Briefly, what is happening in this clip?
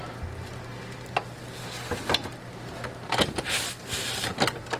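Sharp taps and clicks of a plastic rice paddle against a steel bowl and the plates of an electric nurungji press as cooked rice is scooped and spread.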